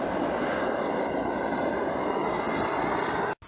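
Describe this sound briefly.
Diesel-fired Baby Godzilla burner running full into a small foundry, a steady rushing noise of flame and blown air.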